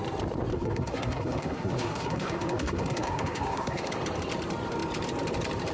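A small vehicle running and rattling steadily as it drives along a paved path, with fast, dense clicking.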